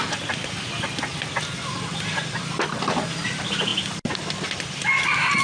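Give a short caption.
Chickens calling.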